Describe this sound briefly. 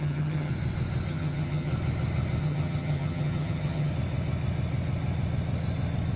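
Cummins turbo-diesel engine of a Dodge Ram 3500 pickup idling steadily, a low, even rumble.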